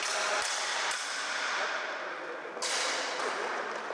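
Steel training swords clashing in sparring: three sharp clangs in quick succession in the first second or so, then a harder one near three seconds in, each leaving a high ringing tail.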